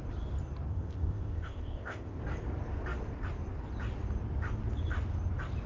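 A bird calling over and over in short notes, about two a second, over a steady low rumble.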